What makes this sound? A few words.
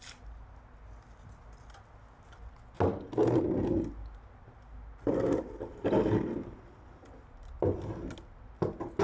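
shovel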